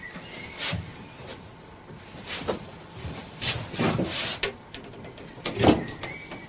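Scattered knocks, clatter and rustling as a person moves about a small wooden room handling things, with a short thin squeak near the start and another near the end.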